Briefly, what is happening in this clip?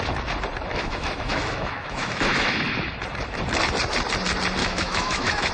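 Battle gunfire: rapid bursts of machine-gun fire mixed with rifle shots.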